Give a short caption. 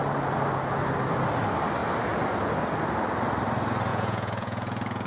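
Steady roar of engines: road traffic passing nearby mixed with jet aircraft taxiing.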